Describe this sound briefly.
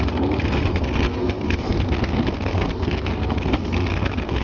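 Wind noise on the microphone over road noise from a bicycle riding along a tarmac lane, with frequent small knocks and rattles from bumps in the road.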